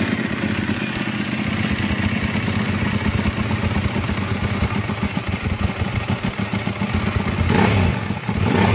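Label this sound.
motorcycle engine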